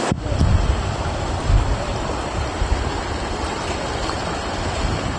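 River rapids rushing steadily over rocks, with a slight change in the water sound about half a second in.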